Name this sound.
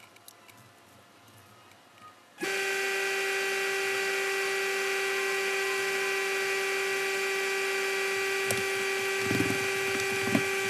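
electrical hum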